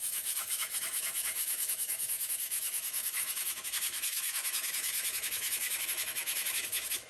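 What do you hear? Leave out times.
Hand sanding of a cured resin topcoat with 120-grit sandpaper, in quick back-and-forth strokes along the edge of a resin-coated canvas, to smooth away bumps and dried air bubbles before recoating.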